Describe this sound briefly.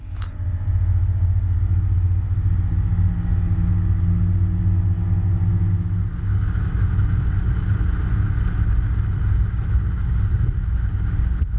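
A fishing boat's motor running at speed, a steady low drone with wind and water rush.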